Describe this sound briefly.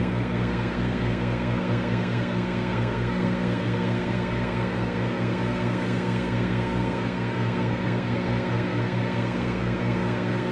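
Microwave oven running.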